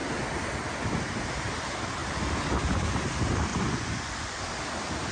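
Rough sea surf washing over a rocky shore, a steady rush of breaking waves. Wind buffets the microphone with low rumbling gusts, strongest about two and a half seconds in.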